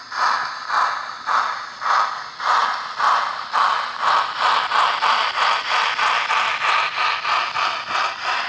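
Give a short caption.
Sound-fitted (DCC) 00 gauge model of a Duchess-class steam locomotive.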